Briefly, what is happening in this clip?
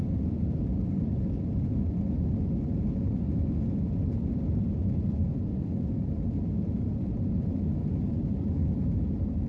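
Cabin noise of an Airbus A321 at takeoff thrust.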